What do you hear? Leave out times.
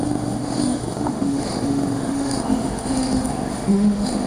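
Scottish Fold kitten purring steadily, the low purr pulsing with each breath in and out, a contented purr while it is stroked under the chin.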